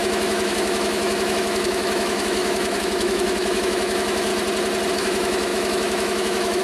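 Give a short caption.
Car engine, freshly swapped into a Mercedes-Benz W126, running just after it has started.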